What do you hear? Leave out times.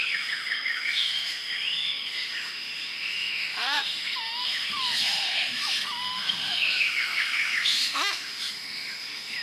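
Birds calling and chirping in a busy mix of short whistled chirps and rising-and-falling calls, over a steady high-pitched tone.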